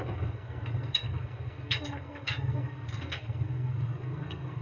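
Cabbage leaves being handled and pressed down in a pot of broth, with scattered light clicks and crackles over a steady low hum.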